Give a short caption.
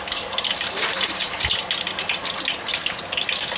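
Cooking oil sizzling in a deep-frying pot: a steady hiss with scattered crackles and pops.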